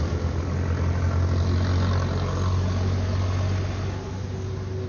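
A motor engine running steadily with a low, even hum, easing slightly about four seconds in.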